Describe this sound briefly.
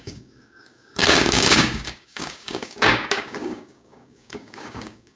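A deck of oracle cards being handled and shuffled: scattered light taps and clicks of the cards.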